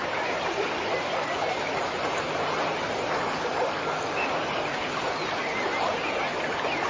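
River water rushing and lapping steadily around a small boat.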